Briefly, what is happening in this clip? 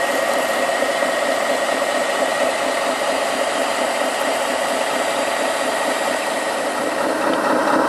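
Water pump motors of model fire engines running, a steady whirring hum.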